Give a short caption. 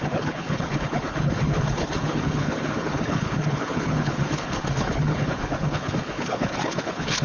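Aluminium sheet being rolled back and forth through an English wheel: a steady rolling noise with a low hum and a few sharp clicks.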